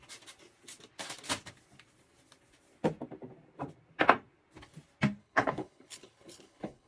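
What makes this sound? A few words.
household objects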